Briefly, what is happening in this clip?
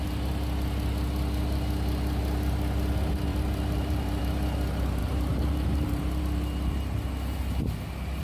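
Chrysler 3.6-litre Pentastar V6 idling steadily under an open hood.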